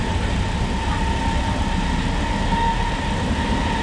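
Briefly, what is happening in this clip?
Running noise of a Class S11 diesel multiple unit heard from inside the passenger coach: a steady rumble of the wheels on the track, with a thin steady high whine on top.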